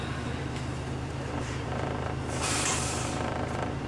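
City bus engine running with a steady low drone, and a short hiss of compressed air being let out of the bus's air system about two and a half seconds in.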